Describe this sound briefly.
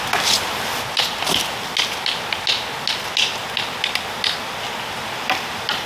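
Dry wood clicking and knocking.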